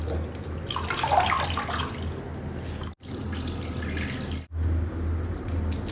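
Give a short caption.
Water splashing and trickling in a stainless-steel kitchen sink as chopped leafy greens are rinsed in metal bowls and the rinse water is poured off through a strainer.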